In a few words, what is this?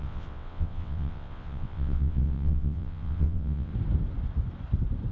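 wind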